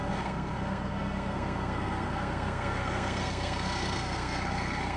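Compact tractor's engine running steadily at a constant speed, heard from the driver's seat.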